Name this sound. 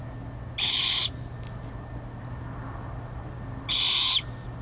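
owl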